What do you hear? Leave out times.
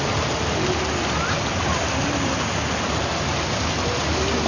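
Water rushing steadily over a low concrete weir, with faint voices calling in the background.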